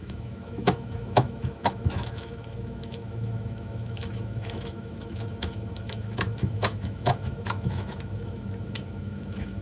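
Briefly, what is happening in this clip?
Homemade slime being stretched, squeezed and kneaded by hand.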